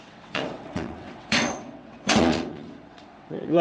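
Steel car door being shut and latched, a convertible door hung on a relocated door post to check its fit: a few metal knocks and clunks. The loudest comes about one and a half seconds in with a brief ring, and a heavier thud follows.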